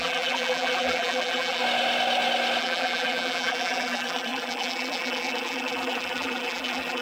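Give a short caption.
Governor test rig running steadily with a Woodward EG3P actuator mounted.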